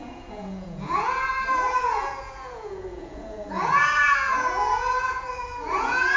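Domestic cat meowing: three long, drawn-out meows that rise and fall in pitch, starting about half a second in, about three and a half seconds in and about five and a half seconds in.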